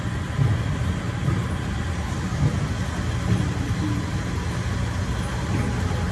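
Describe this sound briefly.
Steady low rumble of an amusement-park ride train running along its track, heard from on board.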